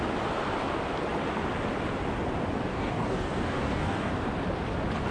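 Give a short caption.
Ocean surf breaking and washing over shoreline rocks: a steady rush of sea noise.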